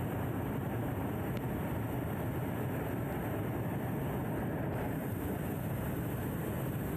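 Hot-air balloon propane burner firing steadily.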